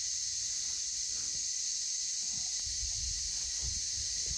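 Steady, high-pitched chorus of insects, with a few faint low thumps from about three seconds in.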